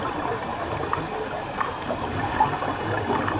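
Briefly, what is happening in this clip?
Underwater ambience picked up by a GoPro in its housing on the sandy seabed: a steady crackling hiss.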